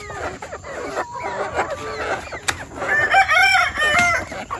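Backyard hens clucking and chirping, then about three seconds in a rooster crows, a loud cock-a-doodle-doo lasting about a second and a half.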